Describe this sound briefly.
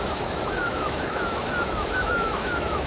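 Steady rush of river water.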